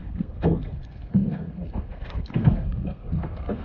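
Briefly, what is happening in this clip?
Water slapping and knocking irregularly against the hull of a small fishing boat at sea, with low thumps and splashes and some wind.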